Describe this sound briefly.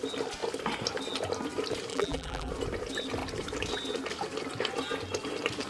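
Water splashing and dripping in a plastic bowl as pieces of raw fish are rinsed by hand and lifted out, with small irregular splashes and drips throughout.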